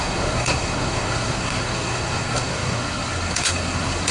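Plastic snap clips of a Dell Inspiron 1420 laptop case clicking loose as the case halves are pried apart at the corners: a few separate sharp clicks, the loudest a quick double click about three and a half seconds in.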